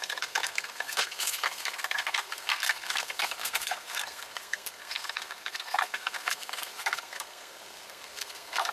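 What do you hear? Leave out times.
Scattered light clicks, taps and small rattles of hard plastic parts being fitted by hand as a headlight and front trim are installed on the car's front end.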